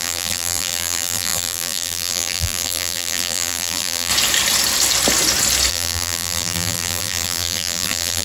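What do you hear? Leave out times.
Rohu fish steaks sizzling and crackling in hot refined oil in a kadai.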